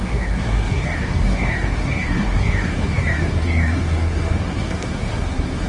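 A bird calling a short, whistled, falling note seven times in a row, about two a second, then stopping, over a steady low rumble.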